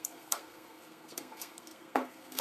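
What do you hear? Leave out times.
Stainless steel tong parts, pins and washers clicking and clinking against each other as they are handled and fitted together by hand: scattered sharp metallic clicks, irregular and a few at a time, over a faint steady hum.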